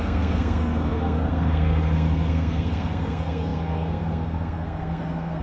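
Tractor-trailer truck driving past on the road beyond the field: a steady low engine drone with tyre noise, loudest about one and a half seconds in and then slowly fading.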